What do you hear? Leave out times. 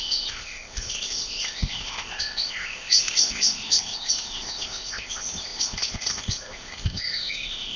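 Wild birds singing and calling, with many short chirps and whistled phrases, over a steady low rumble.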